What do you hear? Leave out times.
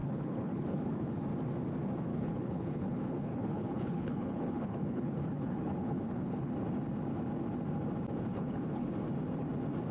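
Steady in-flight cabin noise of a Boeing 737-800: the even rush of airflow and the CFM56-7B turbofan engines, low and unbroken, with a faint steady tone above it.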